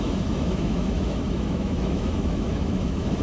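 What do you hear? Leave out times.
Steady road and wind noise of a car driving along a highway, heard from inside the car.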